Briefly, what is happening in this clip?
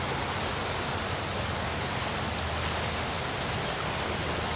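Floodwater of a swollen creek rushing past in a steady, even noise that does not change; a normally tiny creek running in flood.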